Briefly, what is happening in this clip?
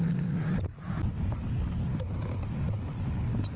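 An engine running steadily at idle, with a few sharp metallic knocks from slag being chipped off fresh welds on a steel bracket.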